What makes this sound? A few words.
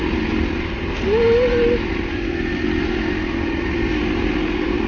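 engine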